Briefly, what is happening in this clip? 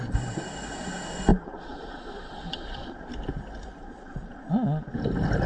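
Scuba regulator breathing heard underwater.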